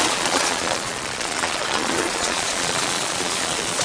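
Ocean water washing along the shore, a steady hiss with no letup.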